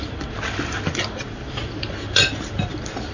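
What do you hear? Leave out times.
Mouth sounds of a person eating roasted chicken by hand.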